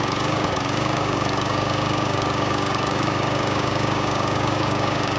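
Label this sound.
lawn mower engine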